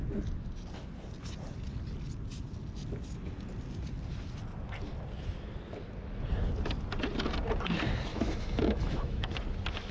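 Wind rumbling on a body-mounted action-camera microphone, with small handling rustles; from about two-thirds in, louder rustling and footsteps through low scrub and brush.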